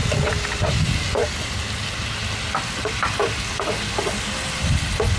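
Wooden spatula clicking and scraping against a frying pan as leafy greens are stir-fried, in irregular sharp knocks, over a low, steady frying sizzle.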